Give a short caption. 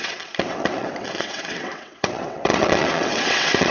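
Fireworks display.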